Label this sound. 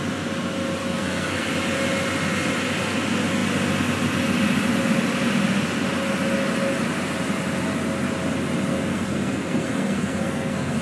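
boat horn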